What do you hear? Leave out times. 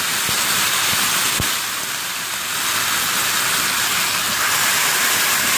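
Steaks searing on a hot flat-top griddle.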